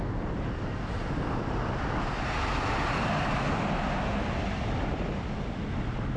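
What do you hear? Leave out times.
Wind rushing over the microphone and road noise while riding a bicycle, steady and loud.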